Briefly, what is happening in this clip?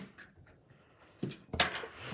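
Scattered clicks, taps and scrapes of an iPhone 3GS being pried open by hand, its front screen assembly coming away from the body.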